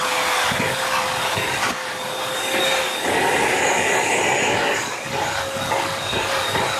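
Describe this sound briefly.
Bissell 3-in-1 stick vacuum running, its nozzle being pushed over carpet and a rug: a steady motor whine over loud suction noise.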